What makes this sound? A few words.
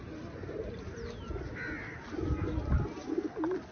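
pigeon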